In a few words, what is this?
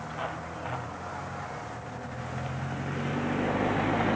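car engine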